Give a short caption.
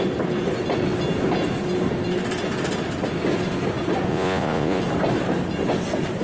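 Coal train of open-top hopper cars rolling steadily past at a grade crossing: continuous wheel-on-rail rumble with irregular clacking of the wheels on the track.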